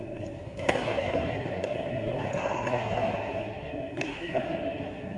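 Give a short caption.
Badminton racket strings hitting a shuttlecock.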